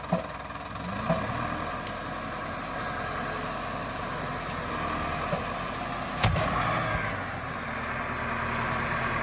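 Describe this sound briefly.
Zetor Forterra 9641 tractor's four-cylinder diesel engine running, its pitch rising and falling repeatedly as the front loader lifts and swings a spruce log. Knocks sound from the grapple and logs.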